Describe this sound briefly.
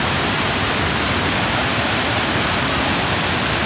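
Steady rushing of a large waterfall and the whitewater in the gorge below it: an even, unbroken noise of falling water.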